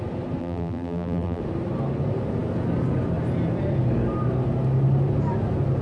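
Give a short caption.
Gillig BRT clean-diesel transit bus heard from inside the cabin while under way: steady engine and road noise.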